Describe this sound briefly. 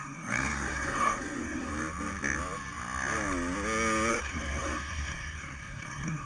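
Motocross dirt bike engine revving up and dropping back again and again as it is ridden hard around the track.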